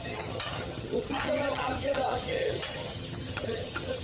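Chopped chicken chaap sizzling on a large flat metal griddle while a metal spatula stirs and scrapes it, knocking against the griddle again and again. The stirring is busiest and loudest between about one and two and a half seconds in.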